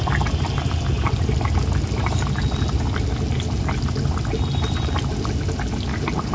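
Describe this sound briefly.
Curry simmering in a pot on a gas stove.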